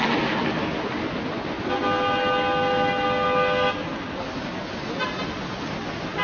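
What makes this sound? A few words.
traffic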